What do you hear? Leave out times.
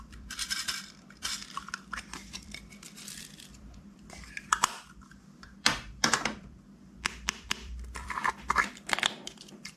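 Clear glossy slime being mixed and squeezed by hand, giving irregular sticky clicks and crackling pops, some in quick runs.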